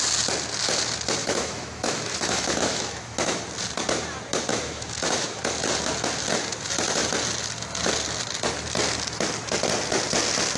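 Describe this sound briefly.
Aerial fireworks bursting overhead.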